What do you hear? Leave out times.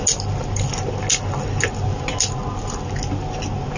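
A person chewing and biting grilled chicken close to the microphone.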